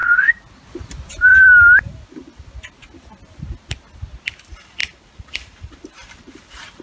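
A person whistling two short notes, each wavering and then rising in pitch at the end, the second louder. Then three sharp clicks about half a second apart, a little past the middle.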